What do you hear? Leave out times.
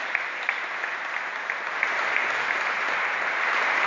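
Large audience applauding at length in a big church hall, many hands clapping together.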